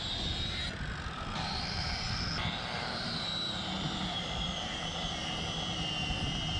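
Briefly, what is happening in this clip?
Electric angle grinder with a tire-shaving disc cutting into the rubber tread lugs of a tractor tire, shaving them down for tractor pulling.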